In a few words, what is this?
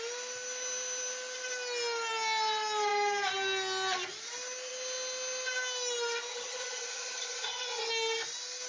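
rotary tool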